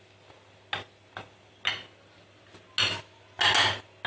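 Wooden rolling pin working a thin sheet of dough on a stone countertop: about six short, irregular knocks as the pin's strokes clack on the hard surface, coming closer together near the end, over a faint low hum.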